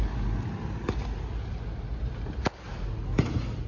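Fireworks going off: three sharp, irregularly spaced bangs, the loudest about two and a half seconds in, over a steady low rumble.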